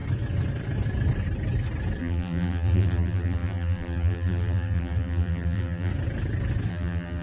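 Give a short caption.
Peugeot 404 pickup's XD3 four-cylinder diesel engine running steadily under way, heard from inside the cab with a constant low rumble of tyres and body on a dirt road.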